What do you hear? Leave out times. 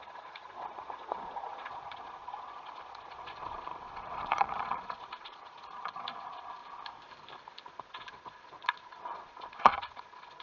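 Underwater sound around a diving camera housing: water rushing and swirling as the spearfisher swims, with scattered small clicks and crackles.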